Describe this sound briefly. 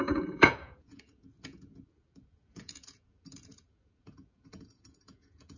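Hand work with small metal parts: a long run of separate clinks, clicks and light knocks, with short scrapes and brief silences between them.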